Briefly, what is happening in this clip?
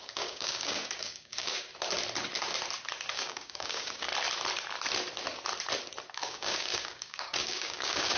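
Plastic wrapper of a Magnum ice cream bar crinkling in the hands as it is handled and picked open.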